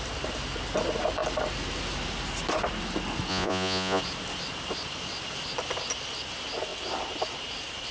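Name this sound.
beer bottle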